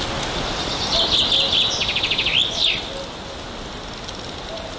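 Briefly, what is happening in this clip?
Steady hiss of rain on an outdoor nest-camera microphone, with bird calls over it.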